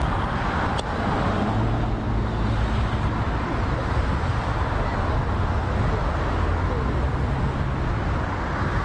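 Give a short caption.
Traffic on a busy city street, heard from a bicycle.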